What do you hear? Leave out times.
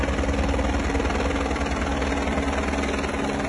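Helicopter hovering low overhead, its rotor and turbine running loud and steady.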